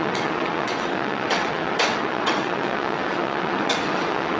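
A spoon clicking and scraping against a plate as food is scooped, a handful of sharp clicks with the loudest about two seconds in, over a steady background hiss.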